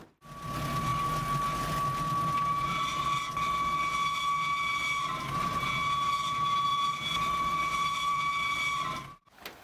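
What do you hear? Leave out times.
A loud, steady high whistle-like tone with several overtones over a low rumble.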